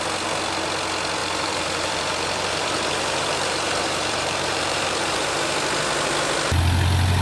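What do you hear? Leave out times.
Allis-Chalmers D17 tractor engine running steadily at idle.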